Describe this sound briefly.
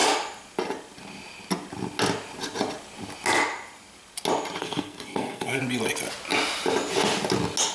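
Needle-nose pliers clicking and scraping against the spring-loaded push pins of an aluminum heat sink on a circuit board, prying them loose: an irregular run of sharp metallic clicks and taps.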